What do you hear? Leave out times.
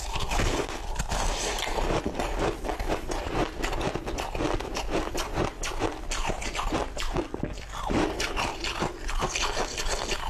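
Close-miked crunching and crackling of a cola-soaked block of fluffy ice being bitten and chewed, a dense run of quick crisp crunches.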